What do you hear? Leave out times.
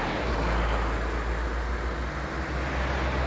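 Road traffic passing close by, tyre and engine noise swelling and fading a few times over a steady low rumble.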